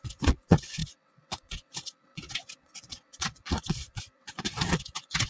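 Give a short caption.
Box cutter slitting packing tape and cardboard along the seams of a large shipping carton: irregular sharp clicks and short scratchy strokes.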